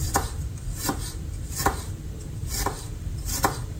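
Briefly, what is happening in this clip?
Kitchen knife mincing a garlic clove on a wooden cutting board.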